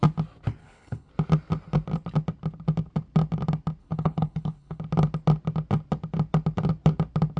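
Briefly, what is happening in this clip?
Fingertips and fingernails tapping rapidly on a wooden table top: a dense run of small knocks over a low resonant tone.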